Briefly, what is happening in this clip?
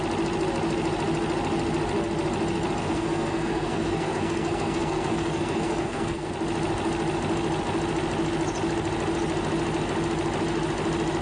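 TEM18DM shunting diesel locomotive idling while standing, a steady engine drone with a constant hum over it.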